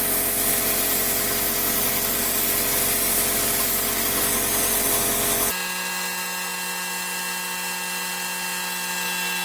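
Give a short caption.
Belt grinder running steadily with a whine, a hardened 1095 steel knife blade held against its abrasive belt.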